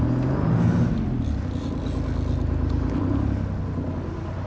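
Sportfishing boat's engine running with a steady low rumble, rising and then falling in pitch about a second in as the boat is throttled ahead.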